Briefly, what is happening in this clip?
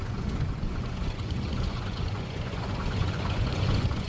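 Antique farm tractor engines running slowly at low throttle, a steady low drone with no revving.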